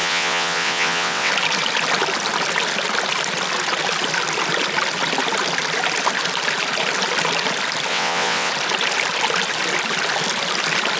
hoscheid, small stream schlänner
The sound of the small stream Schlänner, recorded in early spring while walking the Hoscheid Klangwanderweg - sentier sonore. A sign on the way asks you here to listen to the sound of the water.
Hoscheid, Kleiner Fluss Schlänner
Das Geräusch von dem kleinen Fluss Schlänner, aufgenommen im frühen Frühjahr beim Ablaufen des Klangwanderwegs von Hoscheid. Ein Zeichen auf dem Weg fordert dich hier auf, dem Geräusch des Wassers zu lauschen.
Hoscheid, petit ruisseau Schlänner
Le son du petit ruisseau nommé Schlänner, enregistré au début du printemps en promenade sur le Sentier Sonore de Hoscheid. Un panneau sur le bord du chemin vous appelle à écouter le son de l’eau.
Projekt - Klangraum Our - topographic field recordings, sound art objects and social ambiences
Hoscheid, Luxembourg, 3 June, ~19:00